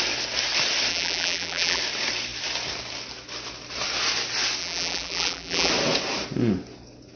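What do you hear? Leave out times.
A small cardboard box being handled and opened, with scattered clicks and brief rustles.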